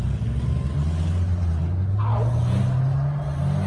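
Engines of several compact pickup trucks running and revving, their low drone rising and falling in pitch.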